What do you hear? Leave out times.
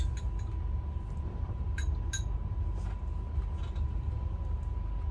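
Steady low rumble of a moving passenger train heard inside its air-conditioned coach.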